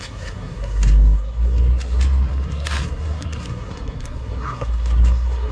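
Kittens and a cat chewing and lapping wet cat food from a plate: a scatter of small wet clicks over a low rumble on the microphone, which swells about a second in and again near the end.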